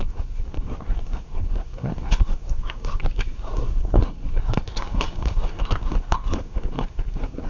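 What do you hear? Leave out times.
Close-miked chewing and crunching of frozen blueberries taken from a spoon: a dense, unbroken run of crisp crunches and bites.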